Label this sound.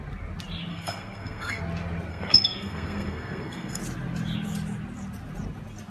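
parrot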